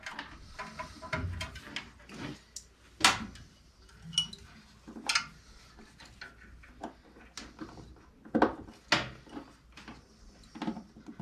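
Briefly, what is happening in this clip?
Irregular clinks, taps and knocks of metal furnace parts and hand tools being handled.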